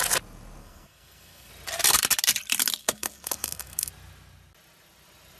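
Car tyre crushing a brittle gold-foil-wrapped plastic shell: a dense run of sharp cracks and crunches lasting about two seconds, over the low rumble of the car. A short crunch comes right at the start.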